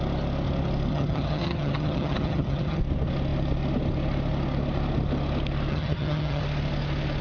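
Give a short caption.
Tractor engine running steadily as it pulls a hayride wagon.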